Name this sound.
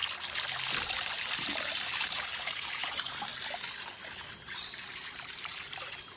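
running water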